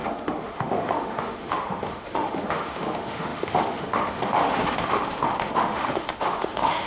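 Hooves of young Lipizzaner stallions clip-clopping as they walk: an uneven run of hoof strikes from more than one horse.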